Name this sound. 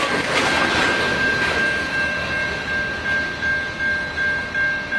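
freight train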